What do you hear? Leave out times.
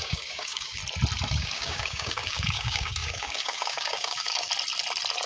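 Mountain spring water trickling and splashing between rocks onto stones, a steady running sound.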